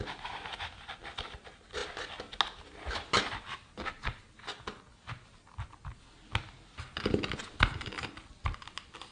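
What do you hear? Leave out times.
Parchment paper crinkling and rustling in irregular bursts as hands handle and lift sheets of rolled tart dough cut with a fluted tart ring.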